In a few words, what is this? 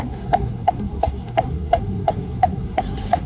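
hazard flasher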